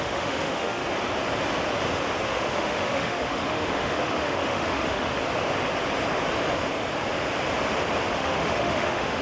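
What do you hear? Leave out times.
Steady rush of the Goðafoss waterfall and its whitewater river.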